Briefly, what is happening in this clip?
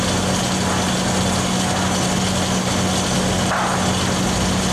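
Stick (shielded metal arc) welding on a large-diameter steel pipe joint: a steady crackle and hiss of the arcs, with the constant drone of engine-driven welding machines underneath.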